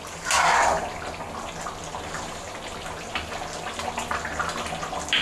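Thick, reduced chicken curry gravy simmering and bubbling in an aluminium kadai. A spoon scrapes briefly through the pan about half a second in, and there is a sharp click near the end.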